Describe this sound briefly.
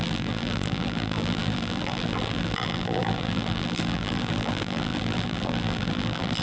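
Scattered light metal clicks and clinks of a hand tool working the nuts on a truck starter's cable terminals, a dozen or so.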